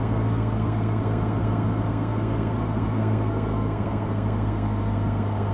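Cessna 150's four-cylinder Continental O-200 engine and propeller droning steadily, heard from inside the cabin on final approach to land: an even, low hum.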